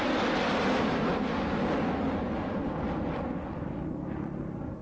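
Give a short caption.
Road noise on a moving motorcycle.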